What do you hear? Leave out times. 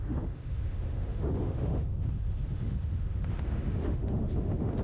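Wind buffeting the microphone while moving downhill on a groomed ski slope, a steady low rumble, with irregular short scrapes of edges sliding over packed snow.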